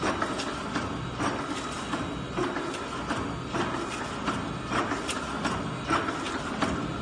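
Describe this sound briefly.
YX-60Y vertical liquid stick-pack filling and sealing machine running: a steady mechanical hum under a quick, continuous clatter of clicks and clacks from its sealing and cutting mechanism.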